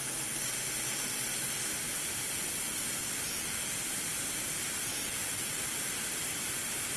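Steady airflow hiss of a hot air rework station blowing on a small surface-mount capacitor to desolder it from a laptop motherboard.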